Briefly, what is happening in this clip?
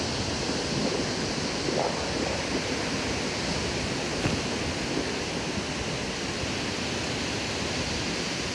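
Steady rush of ocean surf breaking on a sandy beach, mixed with wind, with two brief knocks.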